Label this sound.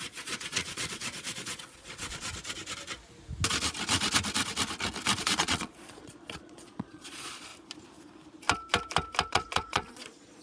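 grater and knife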